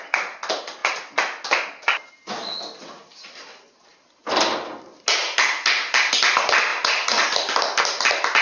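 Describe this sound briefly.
Several people clapping their hands in a fast, even rhythm.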